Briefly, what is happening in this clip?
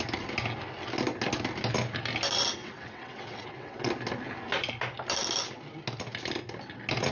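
Two glass marbles rolling around a plywood spiral marble-run track: a steady rolling rumble dotted with sharp clicks and clacks as they knock against the wooden walls and each other.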